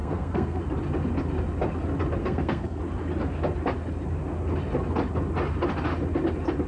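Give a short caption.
Passenger car wheels rolling over jointed track: a steady rumble with many irregular clicks and knocks as the wheels cross the rail joints.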